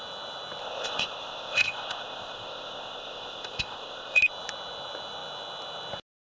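Laser speed gun, an LTI Ultralyte 100 LR, giving a short double beep as each laser shot is fired, twice, about two and a half seconds apart, with a few faint single clicks between, over a steady high whine and hiss. The sound cuts off suddenly about five and a half seconds in.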